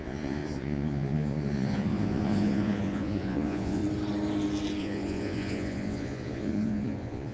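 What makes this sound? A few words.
car engine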